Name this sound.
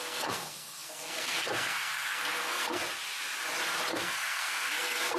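washing machine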